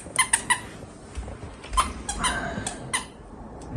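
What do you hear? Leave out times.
A dog mouthing and chewing her squeaky toys: a string of short, irregular squeaks and soft rustles.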